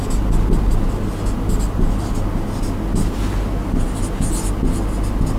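Marker pen scratching and squeaking across a whiteboard while writing, in a quick run of short strokes.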